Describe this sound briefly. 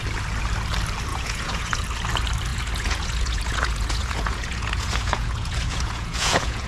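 Steady rushing of running water, with a constant low rumble beneath it and scattered faint ticks.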